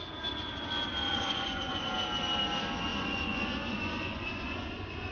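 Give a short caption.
Jet airliner engines running.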